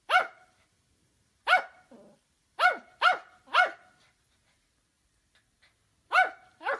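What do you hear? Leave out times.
Small terrier barking in short, sharp, high-pitched barks, about eleven in clusters of one to three.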